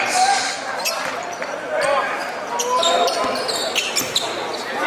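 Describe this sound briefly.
Basketball dribbled on a hardwood gym floor, with voices of players and crowd echoing through a large gym.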